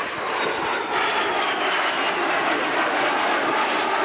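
Dassault Falcon 20 twin-engined business jet flying past: a loud, steady jet rush with a high whine that slowly falls in pitch as it passes.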